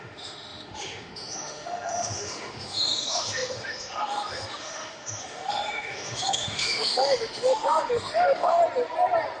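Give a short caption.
Basketball game in a large hardwood-floored gym: the ball dribbling and bouncing on the court, short high sneaker squeaks now and then, and players and coaches calling out, all echoing in the hall.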